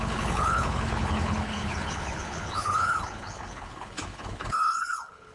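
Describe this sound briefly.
A small engine running with a steady rapid chugging.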